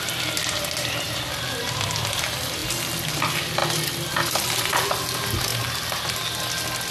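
Pork sisig sizzling in a nonstick frying pan as it is stirred and turned with spatulas, with a few sharp clicks of the spatulas against the pan about three and a half to four and a half seconds in.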